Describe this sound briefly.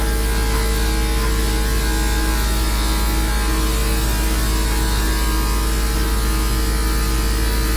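Electric dog grooming clipper running with a steady hum as it trims the dog's face, over a strong deep background hum.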